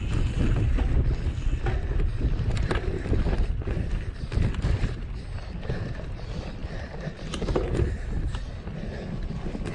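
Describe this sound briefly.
A mountain bike ridden over rough trail: a steady low rumble of wind and tyres, with many sharp clicks and rattles as the bike jolts over bumps.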